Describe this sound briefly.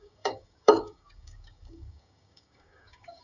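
A few faint clicks and taps of a utensil against an aluminium cooking pot as fish pieces in gravy are laid onto rice: two light taps close together.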